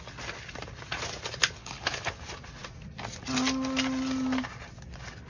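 Paper date numbers and labels rustling, crinkling and ticking as they are rummaged through by hand, with a short steady hum lasting about a second midway.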